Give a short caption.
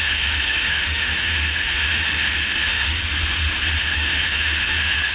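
Steady wind rush over the microphone of a motorcycle cruising at highway speed, with engine and road noise underneath.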